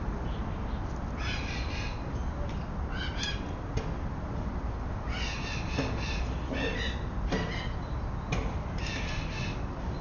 leipzig alt-lindenau, gartenanlage die quecke, morgens um 8
gartenanlage die quecke frühs um 8. man hört vögel, handwerker in der ferne, zum schluss einen zug hinter der gartenanlage in richtung bahnhof lindenau fahrend.